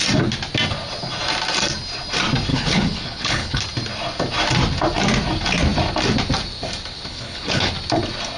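Drawknife shaving wood off a split Osage orange bow stave clamped in a shaving horse: a run of rasping cutting strokes, about one to two a second and irregular.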